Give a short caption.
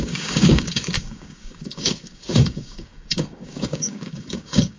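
Scattered knocks, clunks and clicks with patches of fabric rustling.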